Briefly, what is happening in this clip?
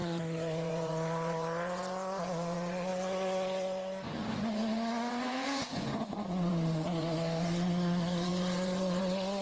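Osella PA 2000 Turbo sports-prototype race car's turbocharged engine at full throttle up a winding hill-climb course. Its pitch rises steeply again and again as it runs through the gears, with short drops at each shift and lift for the corners.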